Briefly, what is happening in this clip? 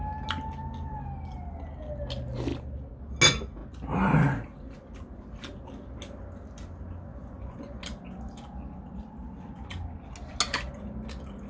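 Metal spoon and chopsticks clicking and clinking against glass and ceramic dishes as food is picked up and eaten, with quiet chewing between.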